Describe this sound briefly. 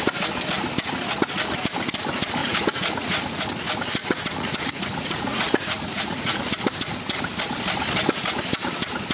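Ruston Hornsby OK 5½ hp stationary engine running steadily, an even beat of firing strokes with mechanical clatter.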